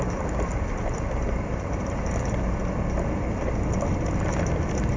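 Steady low rumble of wind and rolling noise on a bicycle-mounted camera's microphone as it rides along a pavement, with scattered light clicks of rattling and traffic on the road beside it.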